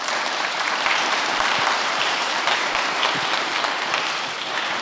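Audience applauding: many people clapping at once, swelling in at the start and easing slightly toward the end.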